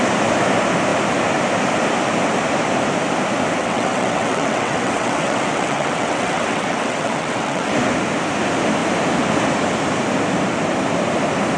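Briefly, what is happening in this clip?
Ocean surf breaking and washing up a beach.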